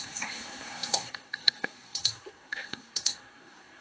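A faint run of small, scattered clicks, several a second, that stops a little past three seconds in.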